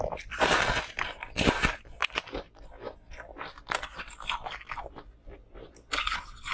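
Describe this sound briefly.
Close-miked crunching of frozen ice being bitten and chewed: a steady run of crisp cracking and crackling.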